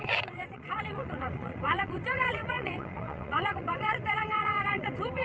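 A woman's raised voice addressing a crowd, over a steady low background rumble.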